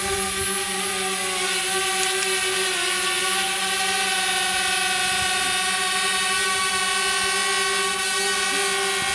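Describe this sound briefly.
Small quadcopter drone's propellers buzzing at a steady pitch as it lifts off and climbs away.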